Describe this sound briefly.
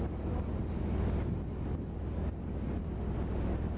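Steady low rumble and wind buffeting the microphone aboard a river excursion boat under way, with water rushing past.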